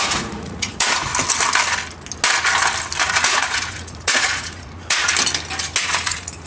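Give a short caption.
A claw hammer smashing an old mobile phone on asphalt.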